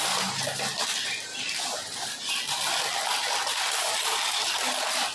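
Rustling and crackling as hands work among the leaves and pitchers of a potted Nepenthes pitcher plant, an irregular run of small scrapes and brushes.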